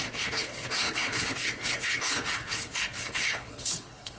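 Scraping the coating off the winning-numbers area of a scratch-off lottery ticket, in quick back-and-forth strokes about four a second that stop near the end.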